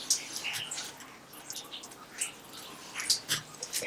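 Metal-tipped scoring stylus drawn along the grooves of a plastic scoring board through cardstock, making faint, short scratches and small ticks as each score line is pressed in.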